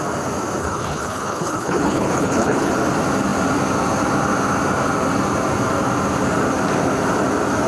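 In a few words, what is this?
gas torch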